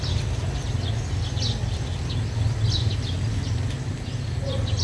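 Birds chirping in short repeated calls over a steady low outdoor rumble.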